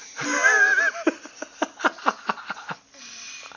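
A toddler's brief wavering vocal sound just under half a second in, followed by a quick run of short, sharp breaths or taps, about four a second, that stops about two and a half seconds in.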